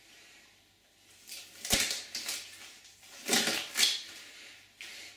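Latex gloves being pulled off the hands: a sharp snap about one and a half seconds in, then short rubbery rustling bursts, and a light click near the end.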